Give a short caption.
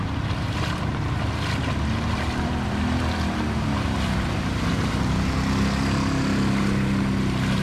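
Feet wading through shin-deep floodwater, splashing and sloshing at each step, over a steady low rumble of wind on the microphone.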